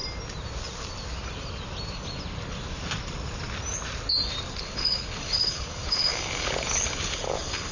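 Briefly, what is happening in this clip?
Forest ambience: scattered short bird chirps and a high insect drone over a steady hiss.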